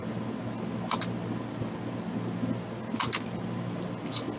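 Two faint computer mouse clicks about two seconds apart, over near-silent room tone.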